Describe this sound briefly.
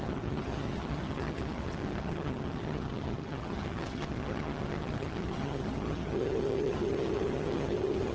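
Wind buffeting the microphone over the wash and rushing water of boats planing at speed.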